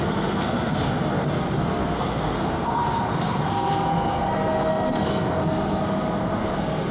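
Diesel locomotive running with freight wagons: a steady engine rumble and hum, with a few faint, thin, steady high tones joining about two and a half seconds in and fading before the end.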